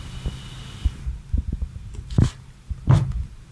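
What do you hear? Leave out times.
Irregular dull thumps and knocks from handling.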